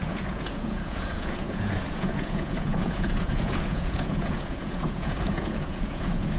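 Gravel bike riding over a rough dirt and gravel trail: a steady low rumble from the tyres and frame, scattered small clicks and rattles, and wind on the microphone.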